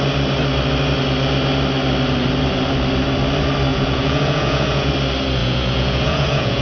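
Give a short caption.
Quadcopter drone's electric motors and propellers whining steadily, heard close up from its onboard camera.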